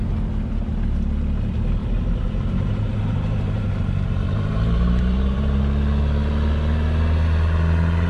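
Shatun all-terrain vehicle engine running under load in peat slurry. Its pitch rises between about two and a half and five and a half seconds in, and it gets louder, then holds steady.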